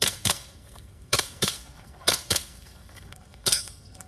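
Airsoft pistol fired in quick double taps: three pairs of sharp pops about a second apart, then another shot near the end.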